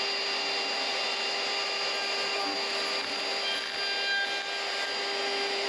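Ryobi cordless trim router with a flush trim bit, running at speed and routing the leash-plug hole through a fibreglass-laminated EPS foam board along a template. It makes a steady motor whine over the noise of the cut.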